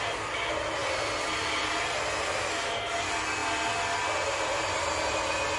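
Steady mechanical whirring noise, even in level throughout, with no distinct knocks or breaks.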